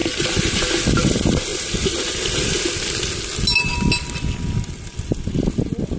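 Crushed garlic and green-chilli masala sizzling in hot oil with fried onions in a clay pot, stirred with a wooden stick that knocks and scrapes against the pot. The sizzle thins out a little after halfway.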